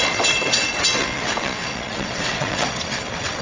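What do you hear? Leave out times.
Loaded stone-train hopper cars rolling past with wheel clatter and rumble, while a grade-crossing bell rings steadily.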